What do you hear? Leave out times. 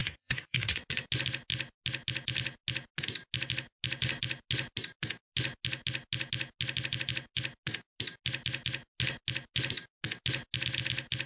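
Computer keyboard typing.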